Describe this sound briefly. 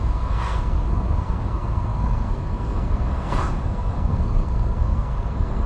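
Steady low road and engine rumble inside a moving Mercedes-Benz car, with several brief sharp clicks scattered through it.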